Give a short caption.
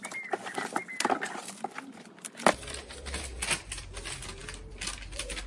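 Handling noises.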